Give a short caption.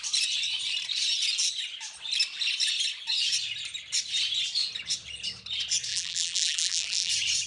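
Budgerigars chattering and warbling without a break, a dense stream of quick high chirps and squawks: the chatter of a courting pair.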